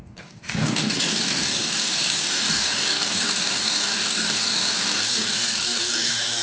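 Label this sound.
RC car engine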